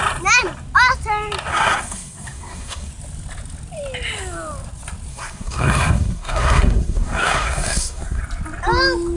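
Children's high voices calling out in several short rising and falling calls, over a low rumble that swells about five and a half seconds in.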